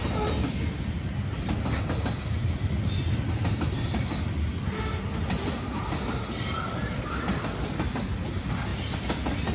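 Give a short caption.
Freight cars of a manifest train rolling past at steady speed, a continuous low rumble with the rhythmic clickety-clack of wheels over rail joints and brief faint wheel squeals now and then.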